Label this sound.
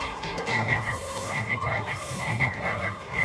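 frog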